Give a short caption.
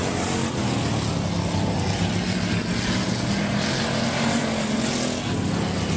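Dirt-track stock car engines revving as the cars lap the oval: the engine note rises and falls again and again as they drive through the turns and down the straights.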